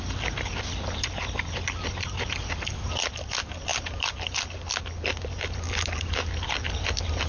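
Crisp crunching as a raw green vegetable stalk is bitten and chewed, a quick run of sharp crunches from about two and a half to four and a half seconds in and a few more later, over a low steady rumble.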